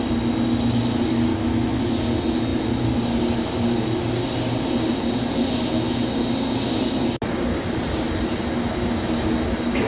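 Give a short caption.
Steady din of machinery running in a machine shop: a continuous low hum and drone with a thin, constant high whine above it.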